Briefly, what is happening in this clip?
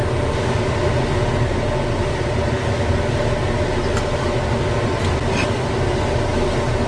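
Steady mechanical hum and rushing noise, even throughout, with a few faint light clicks.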